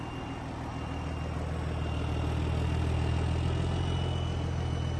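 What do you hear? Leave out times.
Detroit Diesel Series 60 12.7-litre inline-six diesel engine idling steadily.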